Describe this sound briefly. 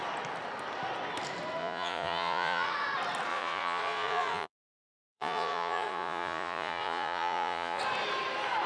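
Indoor volleyball game sound: players' and spectators' voices echoing in a large hall, with sharp smacks of the ball being hit during the rally.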